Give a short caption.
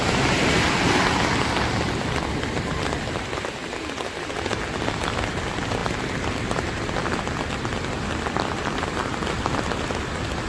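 Heavy rain falling steadily on flooded road water.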